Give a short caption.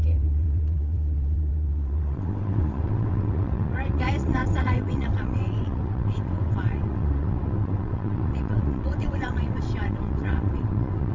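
Steady low rumble of engine and tyre road noise heard inside a car cabin at freeway speed.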